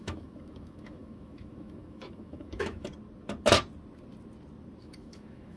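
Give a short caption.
Scattered clicks and knocks of plastic printer parts being handled as the fuser unit's wire connectors are pushed into their sockets. There are about five separate knocks.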